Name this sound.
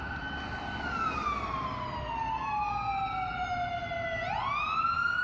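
fire truck siren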